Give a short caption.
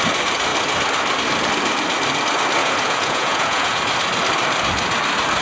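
7¼-inch-gauge live steam locomotive running along the track, heard from the driving seat as a steady mix of engine and wheel-on-rail noise.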